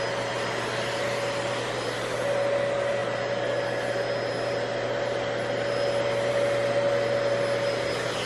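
Vacuum cleaner running steadily, a high motor whine over rushing air, as it sucks through a nylon tight stretched over the end of its wand.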